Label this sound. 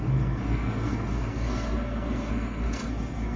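fan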